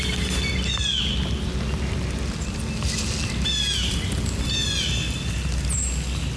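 A songbird singing a repeated phrase of quick, high, downward-sweeping notes, four times, over a steady low background noise.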